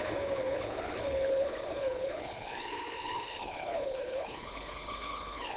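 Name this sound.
power drill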